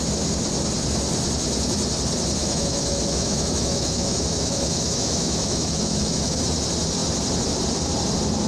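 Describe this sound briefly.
Cicadas buzzing in a steady high drone that swells a little and eases again, over a low, steady rumble of distant traffic and wind.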